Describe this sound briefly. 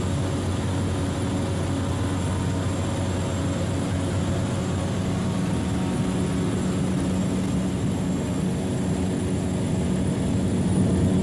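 Steady drone of a small propeller seaplane's engine heard inside the cabin, with a strong low hum.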